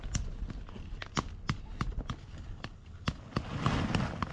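A series of sharp, irregular clicks and knocks, with a short burst of rustling noise about four seconds in.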